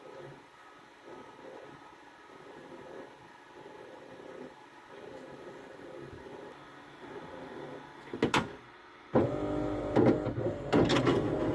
Sound effects > Objects / House appliances
COMAv-Samsung Galaxy Smartphone VHS Tape Inserted to VCR, Start, Run, Stop, Eject, Insert Nicholas Judy TDC
A VHS tape being inserted into a VCR, starting, running, stopping, ejecting and inserting.
eject, insert, Phone-recording, run, start, stop, tape, vcr, vhs